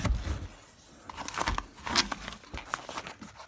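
Packaging rustling and crinkling as items are handled in a cardboard shipping box, including a padded mailer. A loud burst of rustling comes at the start, then scattered crackles, with a sharp one about two seconds in.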